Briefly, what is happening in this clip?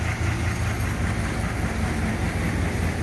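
Three WDG3A diesel locomotives, each with a 16-cylinder ALCO 251 engine, working hard as bankers pushing a train from the rear, throwing black smoke under heavy throttle.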